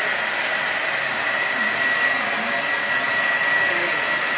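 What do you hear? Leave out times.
Steady hiss with a faint, thin high whine held at one pitch, like an appliance or fan running; no distinct dog or paper sounds stand out.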